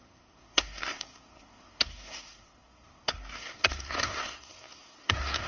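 Homemade wooden hoe chopping into frost-covered forest soil: five sharp blows at about one every second and a quarter, each followed by the scrape and crumble of earth dragged back by the blade.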